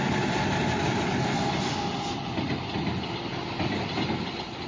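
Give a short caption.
Freight train passing at speed.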